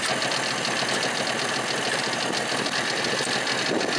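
Small outboard motor idling steadily, with a rapid, even ticking. A few short scratches of a match being struck on its box sound over it.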